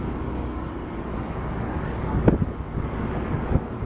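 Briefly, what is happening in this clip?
Boat engine running with a steady low hum as the vessel manoeuvres off the quay, with gusts of wind buffeting the microphone now and then.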